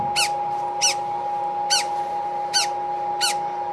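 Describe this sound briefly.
Newly hatched African grey parrot chick peeping during a pipette hydration feeding.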